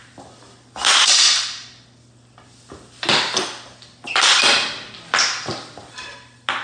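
Hockey stick blades hitting and scraping a puck across a hardwood floor: a string of sudden scraping hits, the loudest and longest about half a second in.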